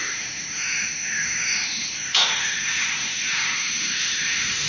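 Outdoor background ambience: a steady high-pitched whine over faint diffuse noise, broken by a single sharp click a little over two seconds in.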